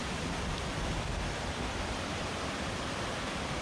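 Steady rush of river water at a confluence of two moorland rivers.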